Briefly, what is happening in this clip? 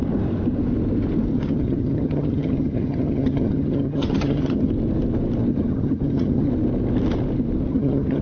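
Luge cart rolling fast down a concrete track: a steady, loud rumble of the wheels on the concrete with wind buffeting the microphone, and a couple of sharp rattles as the cart jolts over bumps.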